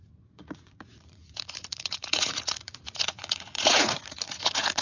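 A Donruss Optic football card pack's plastic wrapper torn open and crinkled by hand. The crackling starts about one and a half seconds in and is loudest near four seconds.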